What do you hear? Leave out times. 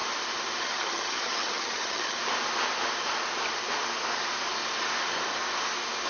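Brewery bottling line running: conveyors carrying glass beer bottles and a 24-head bottle filler, a steady machine din with some faint steady tones. The sound shifts a few times along the way.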